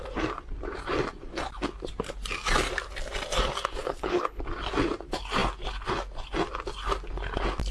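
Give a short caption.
Soft crunchy ice being bitten and chewed: a dense run of irregular crunches with some scraping, many in quick succession.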